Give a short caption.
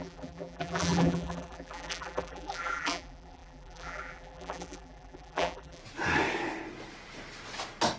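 Wooden wardrobe doors being opened and shut and things handled inside it: a series of separate knocks and clicks.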